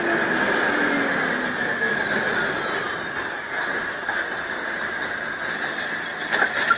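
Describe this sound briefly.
Mercedes-Benz O-500 MA articulated bus with a Voith DIWA automatic gearbox running, a steady high whine over the engine.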